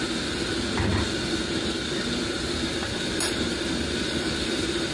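A spoon stirring beans and water in an enamel pot, with a dull knock against the pot about a second in and a short sharp clink about three and a half seconds in, over a steady low hum.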